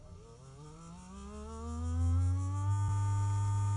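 Small brushed DC motor running on the power supply's output, its hum rising in pitch and getting louder as the voltage is turned up from about 3 V to 12 V, then holding a steady pitch for the last second.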